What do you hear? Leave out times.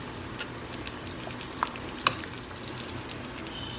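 Pot roast in thickened gravy simmering in a stainless pot, faint and steady.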